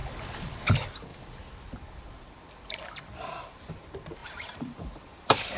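Water splashing and swirling as a hooked spottail bass fights at the surface beside the boat, with two sharp knocks: one about a second in and a louder one near the end.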